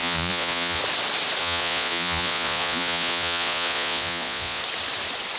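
Rushing water: a steady, even hiss that slowly fades.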